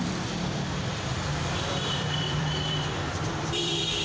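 Steady road traffic noise with a low engine drone underneath, and brief high tones about two seconds in and again near the end.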